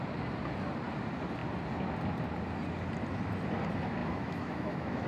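Steady, even roar of city traffic and construction-site machinery, with no single event standing out.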